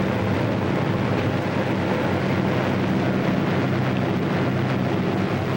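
B-26 Marauder bomber's engines droning steadily in flight, a low even hum under a rushing wind-like hiss.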